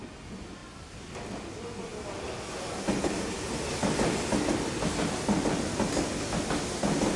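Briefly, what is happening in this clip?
Meitetsu 1230 series electric train running into the station, its wheels clattering in quick succession over points and rail joints.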